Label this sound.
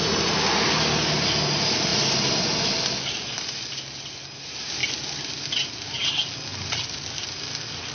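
wok frying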